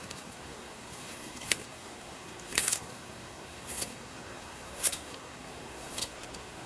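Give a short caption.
An Eastern Hermann's tortoise biting and tearing leafy greens.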